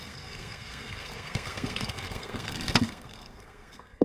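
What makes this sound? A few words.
pouring water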